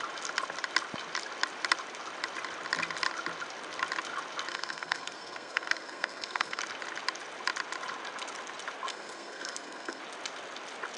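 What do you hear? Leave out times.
Underwater ambience picked up by a camera in a waterproof housing on a speargun: a steady hiss dotted with many fine crackling clicks.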